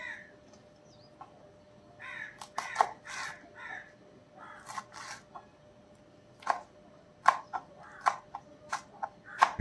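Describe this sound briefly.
Kitchen knife chopping green chillies finely on a plastic cutting board.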